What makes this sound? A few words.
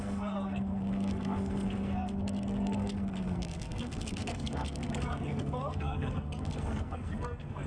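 car engine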